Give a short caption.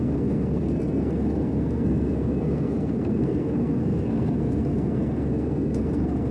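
Steady cabin noise inside an Airbus A319 airliner in flight: a constant low rush of engines and airflow.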